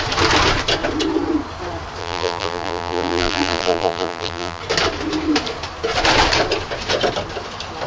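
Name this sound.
pigeon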